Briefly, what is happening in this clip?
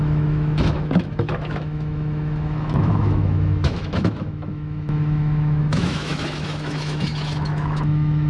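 Rear-loader garbage truck's hydraulic packer crushing a glass-paned window frame and wooden furniture in the hopper: glass shattering and wood cracking over the steady hum of the engine, revved up to drive the packer.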